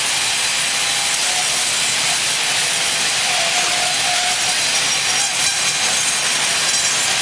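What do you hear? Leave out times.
Large band saw resawing 8-inch-wide walnut planks, the blade cutting through the wood with a steady, loud hiss.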